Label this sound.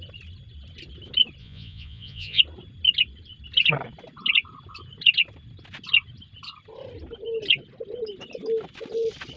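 hammer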